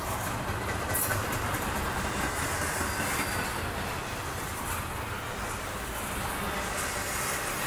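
Double-stack intermodal container cars of a long freight train rolling past: a steady, low-heavy rumble of steel wheels on the rails.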